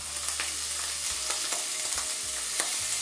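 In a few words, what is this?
frying meat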